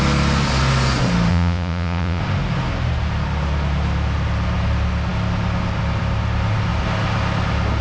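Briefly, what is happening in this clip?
A small river ferry's diesel engine running steadily under way.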